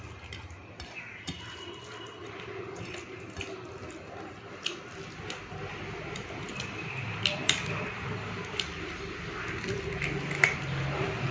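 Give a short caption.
Eating by hand: wet squishing as rice is mixed with curry on a plate, and chewing, with many short scattered clicks of mouth and fingers.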